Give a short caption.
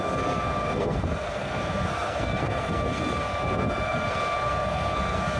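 Air ambulance helicopter running on the ground.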